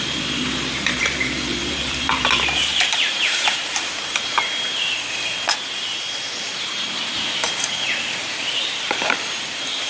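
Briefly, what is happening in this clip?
Steady high-pitched chirring of insects, with scattered clicks and knocks of coffee-brewing gear being handled and set down.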